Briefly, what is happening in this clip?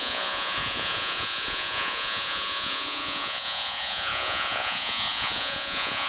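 Curtis Rave 90 nitro RC helicopter's two-stroke glow engine and rotor running.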